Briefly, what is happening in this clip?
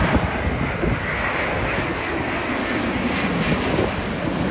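Jet airliner on final approach.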